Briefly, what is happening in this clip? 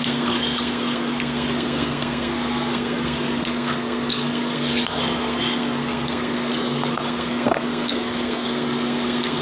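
Close-up chewing of fried togue (bean sprouts): soft, scattered mouth clicks and crunches over a steady low hum.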